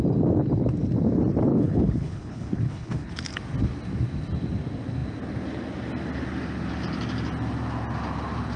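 Rustling and knocking of a body-worn microphone as the wearer climbs into a police patrol car, a thud about three and a half seconds in as the door shuts, then the steady hum of the idling patrol car heard from inside the cabin.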